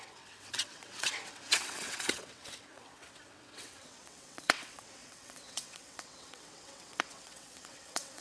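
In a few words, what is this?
leaf litter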